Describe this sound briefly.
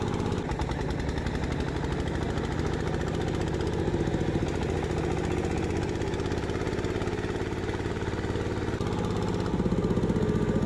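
Single-cylinder diesel engine of a two-wheel 'công nông' tractor chugging steadily while pulling a trailer loaded with logs.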